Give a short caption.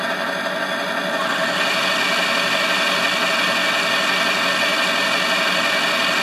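ESU LokSound decoder playing a Class 57 diesel locomotive's idling engine through a small EM1 model speaker, steady and even.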